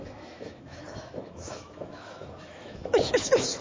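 A boxer's sharp exhaled breaths timed to her punches as she throws a combination: one short breath about one and a half seconds in, then a quick cluster of several loud ones near the end.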